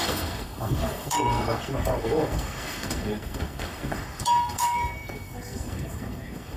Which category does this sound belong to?
Sound effects > Human sounds and actions